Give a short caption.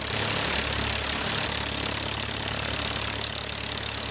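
Van's RV-7 light aircraft's piston engine running steadily at low power on the ground, propeller turning, heard close up.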